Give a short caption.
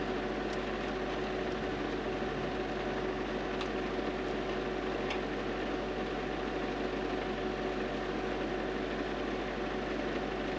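An engine idling steadily, with a few faint clicks over it.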